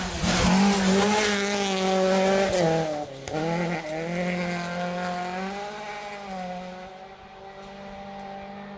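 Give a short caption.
Rally car engine at high revs passing on a gravel stage, with the rush of tyres and gravel while it is closest.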